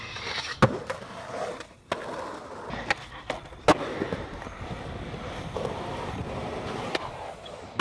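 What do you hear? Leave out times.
Skateboard wheels rolling on concrete, broken by sharp clacks of tail pops and board landings.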